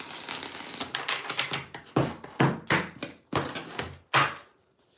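A deck of tarot cards being shuffled by hand: a run of short, irregular card slaps and rustles, about two or three a second, stopping shortly before the end.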